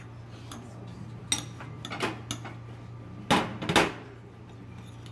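A metal spoon clinking and scraping against a small glass bowl as diced raw tuna is mixed. The taps are scattered, with the two loudest close together about three and a half seconds in.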